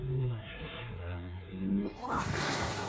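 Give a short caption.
A deep, low-pitched growling sound, several drawn-out roar-like calls in a row, with a narrower sound than the rest of the track.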